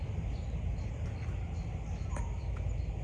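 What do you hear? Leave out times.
Dry-forest ambience under a low rumble on the microphone.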